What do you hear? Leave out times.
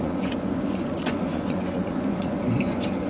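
Open-mouthed chewing of a meatball sub, with wet smacks and lip clicks scattered through. Under it, a steady low hum fills the car's cabin.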